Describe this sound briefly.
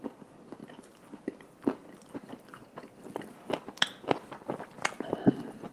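Close-miked chewing of a mouthful of Italian meat-and-cheese sub with lettuce: irregular soft crunches and wet mouth clicks.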